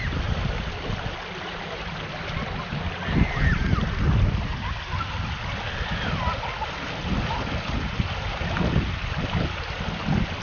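Pond water running out through a freshly cut gap in its earthen bank, a steady rush of draining water.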